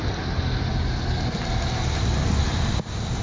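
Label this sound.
background noise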